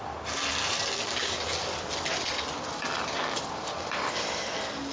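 Potato-and-tuna patty frying in hot oil in a clay cazuela: the sizzle starts suddenly about half a second in as the patty is laid in the oil, and goes on as a faint hiss with a few sharp crackles.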